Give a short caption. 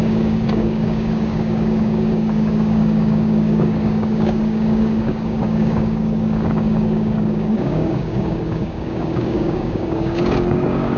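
Chevrolet Corvette C6 Grand Sport's 6.2-litre LS3 V8 pulling at a steady cruise with wind noise, recorded from a camera mounted in the car's trunk.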